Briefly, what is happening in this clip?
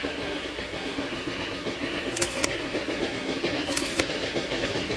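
Narrow-gauge steam locomotive working slowly uphill toward the listener, its running sound growing steadily louder.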